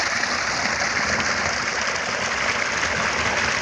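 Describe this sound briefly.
Irrigation water rushing steadily, gushing out of a large pipe outlet into a concrete channel that feeds a pond.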